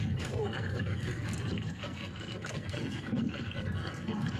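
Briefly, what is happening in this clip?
A small boat at sea with a steady low rumble of water and wind around the hull. Water slaps against the side, and there are a few light knocks as the fishing line and rig are handled.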